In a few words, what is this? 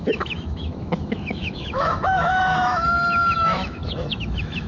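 rooster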